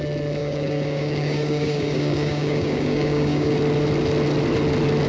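Engine of the personal watercraft that pumps water to a water jetpack, running steadily with a low hum and growing gradually louder as it is throttled up, its pitch shifting a little about one and a half seconds in.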